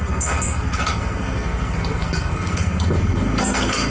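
Yamaha Mio scooter engine being turned over with its spark plug out for an ignition spark check. A steady low hum with a rapid fine pulse shifts lower and grows a little louder near the end, with scattered faint clicks.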